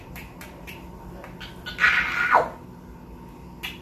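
Cockatiel giving one short call about halfway through, ending in a falling note, amid soft scattered clicks.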